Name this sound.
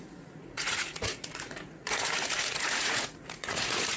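plastic bag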